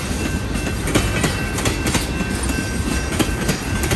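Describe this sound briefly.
Freight train of tank cars rolling past close by: a steady low rumble with a continuous clatter of steel wheels over the rail joints.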